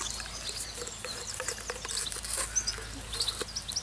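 Miniature Shetland pony biting and chewing a frozen ice lolly: faint, irregular crunches. A bird chirps faintly in the background.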